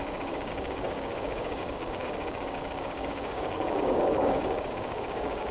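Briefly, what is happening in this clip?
Vehicle road and engine noise picked up by dash cameras.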